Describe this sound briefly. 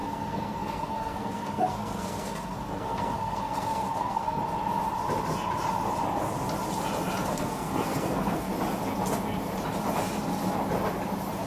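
Kawasaki-CSR Sifang C151A metro train heard from inside the car while under way, its IGBT-VVVF traction drive whining in one tone that rises slowly in pitch as the train gains speed.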